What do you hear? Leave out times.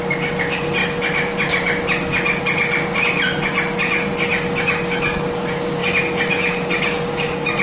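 Cockatiels chirping during mating: long runs of short, rapidly repeated chirps with only brief pauses.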